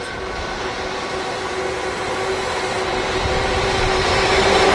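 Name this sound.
train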